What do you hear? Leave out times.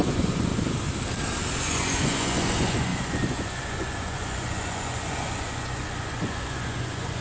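Motorbike and scooter traffic on a street, a steady low engine rumble with passing bikes.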